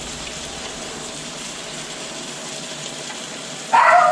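Steady watery hiss of hot broth simmering in a stockpot and being ladled into a bowl, with a short loud call about four seconds in.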